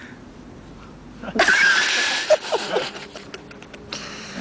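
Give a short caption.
A person's breathy vocal sounds in bursts.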